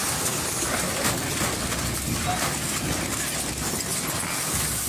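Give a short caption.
Twin-shaft shredder tearing a sheet-steel and wood cargo box, a steady grinding din with constant crunching and snapping of metal.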